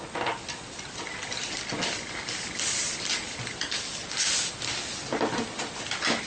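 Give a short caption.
Paper from glossy advertising flyers rustling and crinkling as it is handled, smoothed flat and rolled onto a wooden skewer.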